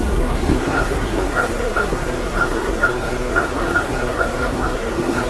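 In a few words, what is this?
goose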